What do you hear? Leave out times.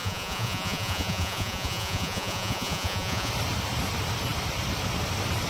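Steady wind rush and road noise on a helmet-mounted camera while riding a Honda ST1300 Pan European touring motorcycle at about 55–70 km/h, with the bike's V4 engine running underneath.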